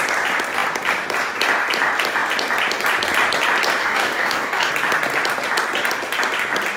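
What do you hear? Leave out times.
A small group of people applauding, the clapping breaking out all at once and keeping up steadily.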